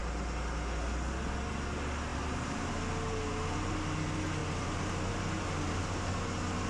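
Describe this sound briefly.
Diesel engine of a truck loaded with stone, running steadily under load on a rough road.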